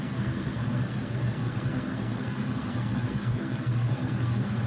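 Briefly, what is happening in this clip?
Steady low hum with a faint even hiss: constant background room noise, with no distinct events.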